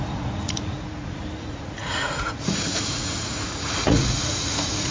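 Breath blown by mouth across wet alcohol ink on a laminating sheet to spread it: a short breathy hiss about two seconds in, then a longer steady one to the end. A single knock comes about four seconds in.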